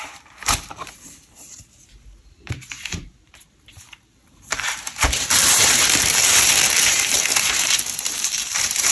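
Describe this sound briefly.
Paper being torn and crinkled by hand, in one long stretch and a shorter one later, with small taps and rustles of handled paper between.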